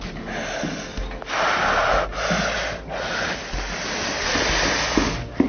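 A child breathing out heavily and sighing close to a clip-on microphone: a run of hissy breaths with short gaps between them, the last one long.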